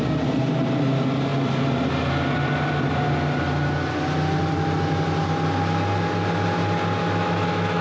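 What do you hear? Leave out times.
Motorboat engine running steadily under way.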